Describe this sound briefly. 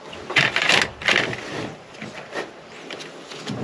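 Open-ended spanner clicking on the brake pipe union nuts of a new brake master cylinder as the lines are tightened.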